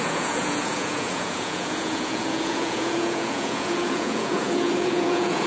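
Steady city street traffic noise, with a faint engine hum that grows slightly louder in the second half.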